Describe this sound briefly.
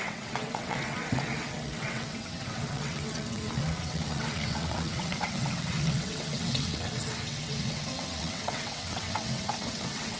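Gujiyas, stuffed maida pastries, deep-frying in hot oil: steady sizzling and bubbling with many fine crackles.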